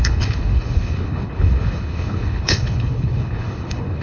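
Diagonal cutters snipping a nylon zip tie tail with one sharp click about two and a half seconds in, among a few faint ticks from handling the plastic ties and cable.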